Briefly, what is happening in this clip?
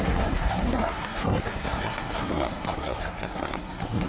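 Wind rumbling on a camera microphone carried on a walking horse.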